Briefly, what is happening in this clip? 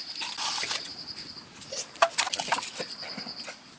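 Short scrapes, taps and knocks of masonry hand tools on concrete: an aluminium spirit level and marker pen being handled on the slab.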